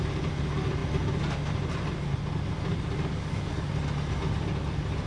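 A vehicle engine running steadily at low, even revs while moving slowly along.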